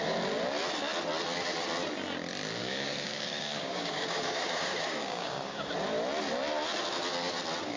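Sport quad bike engines revving hard, the pitch rising and falling again and again as they are throttled up and back.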